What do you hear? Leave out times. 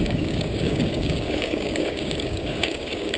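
Mountain bike riding along a dry dirt track.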